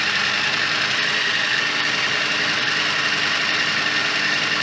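Electric blender motor running steadily with an even whine, working shortcrust pastry from butter-and-flour crumbs into dough as cold milk is added.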